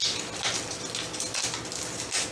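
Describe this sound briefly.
Irregular light crackles and clicks of beef bouillon being crumbled between the fingers and its small wrapper handled, with a few sharper ticks standing out.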